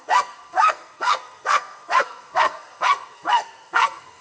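German shepherd barking steadily at a helper standing in the hiding blind, about two barks a second. This is the bark-and-hold at the blind in protection sport training.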